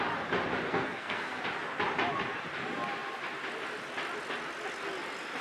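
Rugby players' voices shouting calls on the pitch during a scrum, over open-air field noise with irregular sharp knocks.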